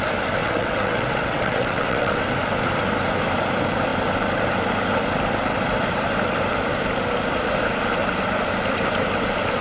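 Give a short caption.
Steady rush of a shallow river flowing over riffles, with short high chirps now and then.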